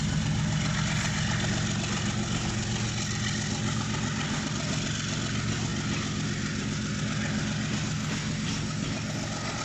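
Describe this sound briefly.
Pakistan Railways GEU-40 diesel-electric locomotive's engine working hard after the driver notches up, pulling a loaded coal train, with the hopper wagons rolling past on the rails. The engine's steady throb gets slowly quieter as the locomotive draws away.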